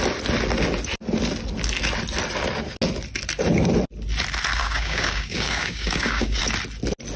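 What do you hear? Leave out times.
Bare hands crushing and crumbling reformed chalk slabs and school chalk sticks: continuous dry crunching and crackling, with a few short pauses.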